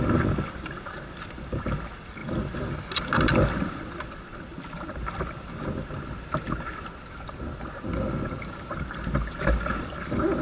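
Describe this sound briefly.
Kayak moving on a fast, high river.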